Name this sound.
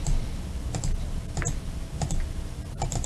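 computer mouse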